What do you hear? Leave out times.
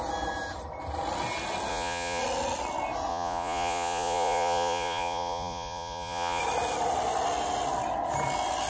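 Electric drive and hydraulic pump motors of a 1/14-scale RC hydraulic wheel loader whining, the pitch rising and falling as it drives and works its plow through snow.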